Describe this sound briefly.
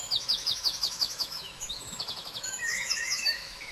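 Several wild birds singing at once, with overlapping songs of quick trills and repeated high chirps.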